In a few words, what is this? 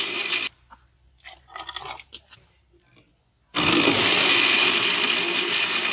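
blender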